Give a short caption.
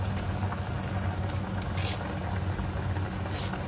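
A pot of young-jackfruit curry in coconut milk simmering on a gas burner over a steady low hum, with a few scattered sharp pops and clicks.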